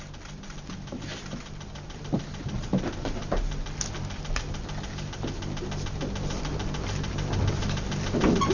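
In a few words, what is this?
room tone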